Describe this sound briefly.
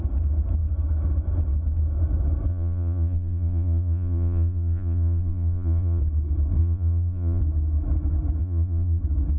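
Wind buffeting an action camera's microphone on a road bike descending at speed: a loud, steady low rumble.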